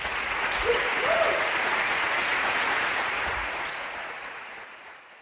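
Audience applauding: clapping that swells quickly, holds, then dies away over the last couple of seconds.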